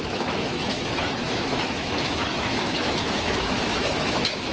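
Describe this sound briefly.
Hail and heavy rain from a passing squall pelting the windows and balcony.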